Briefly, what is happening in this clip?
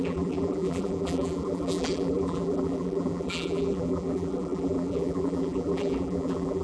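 Scattered metal clinks and clanks from work on a car's engine cradle and the engine in it.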